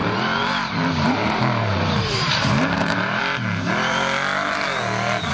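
Monster mud truck's engine revving hard, its pitch dropping and climbing again several times as the throttle is lifted and stabbed.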